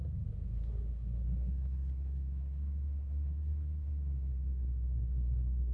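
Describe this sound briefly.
Steady low vehicle rumble.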